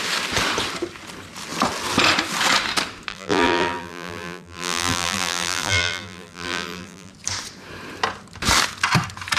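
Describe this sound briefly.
Plastic packaging wrap and cardboard rustling and crinkling as aluminium wagon parts are unwrapped. Irregular knocks and clinks come from the metal parts being handled.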